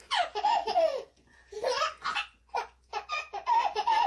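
A baby laughing in several high-pitched bursts with short breaks between them, delighted by soap bubbles being blown.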